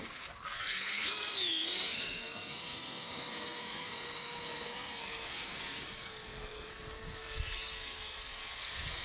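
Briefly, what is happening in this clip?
Battery-powered RC airboat's electric motor and air propeller whining at speed.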